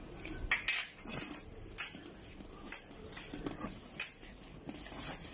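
A hand mixing ground spice powders in a stainless steel bowl: fingers scrape and rub against the steel in repeated short strokes, about one to two a second, starting about half a second in.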